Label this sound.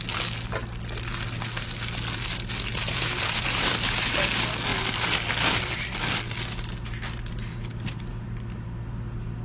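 plastic bag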